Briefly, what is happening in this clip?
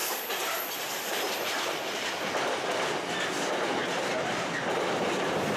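A Freightliner Class 66 diesel freight train with a long rake of container wagons passing at speed.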